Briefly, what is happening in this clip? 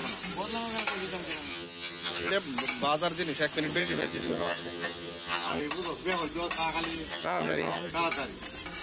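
Chopped onion and chili sizzling on a large flat iron griddle while two steel spatulas scrape, stir and clack against the hot surface again and again.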